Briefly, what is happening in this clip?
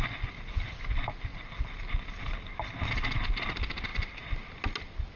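Paintball markers firing: a few single sharp pops.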